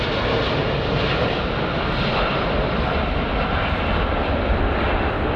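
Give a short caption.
Four General Electric CF6 turbofan engines of a Boeing VC-25A (747-200) on landing approach.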